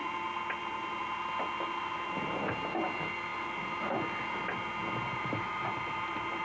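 Steady machine hum from an underwater vehicle's equipment, made of several held tones, with a few scattered clicks and knocks from the manipulator arm and controls at work.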